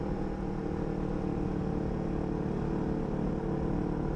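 Yamaha R25 sport bike's 250 cc parallel-twin engine and exhaust running at a steady pitch while cruising, heard from the rider's seat.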